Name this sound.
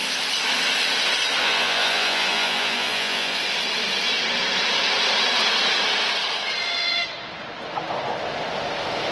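train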